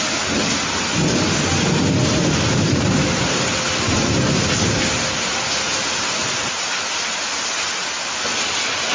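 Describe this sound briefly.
Steady rain with thunder.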